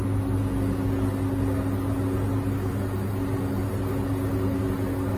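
Kitchen range hood extractor fan running with a steady hum.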